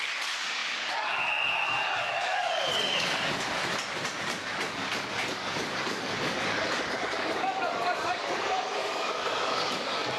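Ice hockey being played on an indoor rink: skates scraping and rumbling on the ice, sticks and puck clacking, and players shouting. A high steady tone sounds about half a second in and lasts about two seconds.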